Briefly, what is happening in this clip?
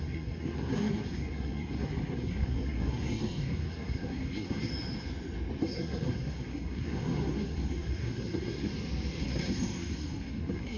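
Freight train of intermodal container wagons rolling past close by: a steady heavy rumble with repeated clicks of wheels over the rail joints and thin high wheel squeal coming and going.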